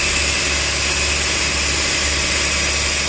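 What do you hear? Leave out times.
CNC vertical machining center milling steel mug-die cores.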